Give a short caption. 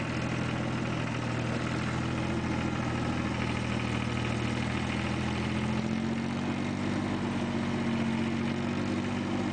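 Compact diesel farm tractor engine running while the tractor is driven.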